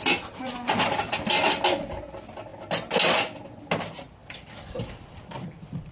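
Metal cooking pots and a pot lid clanking as they are handled and set down: a string of sharp clanks with a short ring, the loudest about one and a half seconds in and again about three seconds in.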